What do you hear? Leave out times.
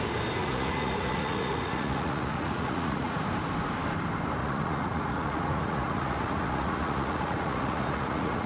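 Combine harvesters running while harvesting corn: a Case IH 8250 combine's engine and threshing gear make a steady drone with high, steady whines.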